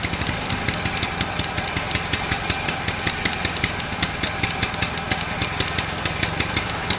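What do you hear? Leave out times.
An engine idling steadily with a rapid, even ticking clatter, starting just after a brief gap.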